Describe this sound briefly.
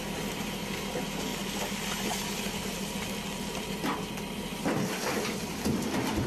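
JCB backhoe loader's diesel engine running steadily while it loads broken stone into a tipper truck.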